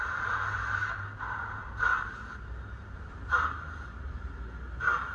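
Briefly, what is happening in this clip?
Sound decoder in a model steam locomotive (Zimo MX645R, played through a small speaker in a Hornby OO gauge W1) hissing steam.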